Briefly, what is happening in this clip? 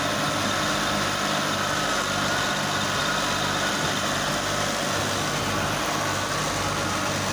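Super National wheat thresher running steadily, driven by a tractor engine through its shaft: a low engine drone under an even, dense rush from the threshing machinery.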